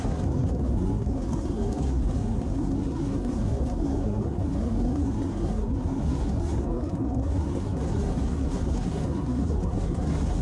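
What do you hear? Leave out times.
Car driving on a wet road, heard from inside the cabin: a steady low road and engine rumble with a constant hum.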